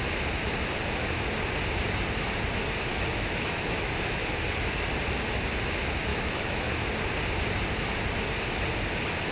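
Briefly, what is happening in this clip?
Heavy streams of water pouring from a concrete fountain's square outlets and splashing into the pool below, a steady rush that does not change.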